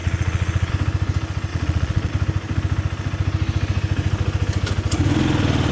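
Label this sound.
motorcycle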